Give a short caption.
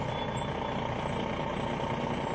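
An MCI D4000 coach's Detroit Diesel Series 60 engine, heard from on board, pulling under load.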